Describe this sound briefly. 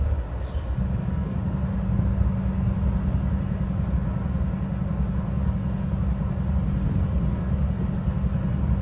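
GE Dash 9-44CW locomotive's 16-cylinder diesel idling with a steady low rumble.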